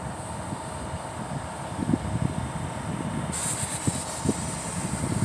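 Heavy truck machinery at a concrete pour, the ready-mix mixer truck and boom pump truck, running steadily with a faint hum. Just past halfway a hiss starts abruptly and cuts off about two seconds later.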